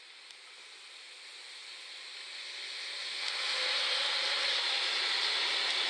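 Freight train of sliding-wall wagons hauled by a Euro Cargo Rail locomotive, approaching and passing close by: a rising rush of wheels on rail that turns loud and steady about three and a half seconds in as the wagons roll past.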